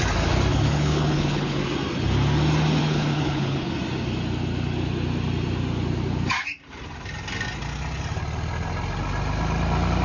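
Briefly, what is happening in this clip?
Bandit Intimidator 15XPC wood chipper's engine running.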